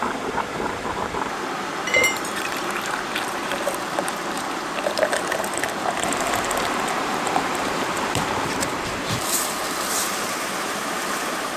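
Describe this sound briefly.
Stovetop percolator bubbling and gurgling at the boil on a propane camp stove. This is the brew that spat its grounds up through the filter basket.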